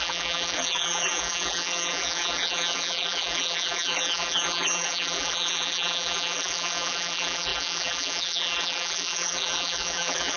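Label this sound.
chimes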